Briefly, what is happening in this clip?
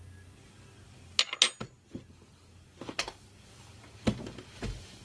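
Sharp clinks and knocks of a spoon and dishes being handled.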